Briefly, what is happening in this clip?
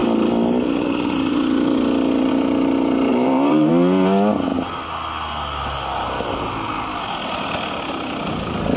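KTM 150 XC-W's single-cylinder two-stroke engine revving in short bursts as the throttle is opened and shut over and over.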